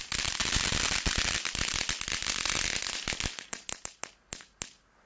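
A small garden fountain firework, from a Nico Summer Fountains set, burning with a dense crackle that starts abruptly and thins out after about three and a half seconds into scattered single pops, with one last pop near the end.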